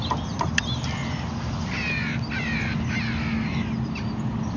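Hooded crows cawing, a run of harsh calls in the middle stretch, over steady field background noise.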